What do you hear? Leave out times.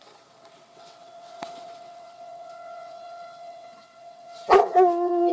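A distant outdoor severe-weather warning siren holds a faint, steady tone, sounded as a monthly test.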